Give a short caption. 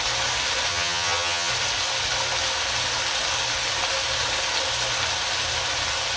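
Chopped tomatoes, onion, garlic and ginger sizzling gently in oil in a wok, a steady even hiss, with a low hum that pulses slowly underneath.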